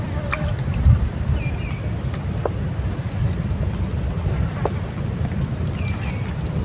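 Insects droning steadily at a high pitch, over a low rumble, with a few faint clicks and short chirps.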